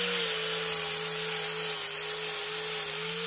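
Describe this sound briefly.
Angle grinder fitted with a sanding disc running continuously, sanding a round wooden dowel pressed against the spinning pad.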